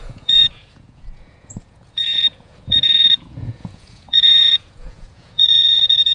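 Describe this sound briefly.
Metal detector's high-pitched alert tone sounding in about eight short bursts as it is passed over a target in the dig.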